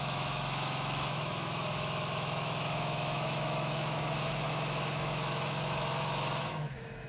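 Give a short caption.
Supercharged LS9 V8 in a third-gen Camaro pulling at part throttle on a chassis dyno, through 3-inch true dual exhaust with small single-chamber mufflers, super loud and close to open exhaust. The engine note is steady.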